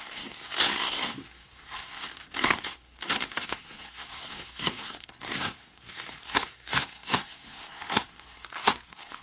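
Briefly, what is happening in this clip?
Bubble wrap and plastic sheeting being pulled, crumpled and rustled by hand, an irregular crinkling with many sharp crackles.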